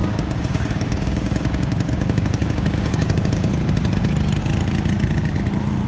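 Classic Vespa scooter's two-stroke single-cylinder engine running steadily at idle, with a rapid, even putter.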